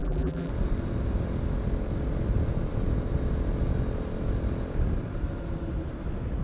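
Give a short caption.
Motorcycle engine running at road speed under heavy wind rumble on the rider's microphone.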